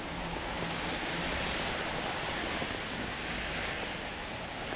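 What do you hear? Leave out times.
Rain and traffic on a wet city street.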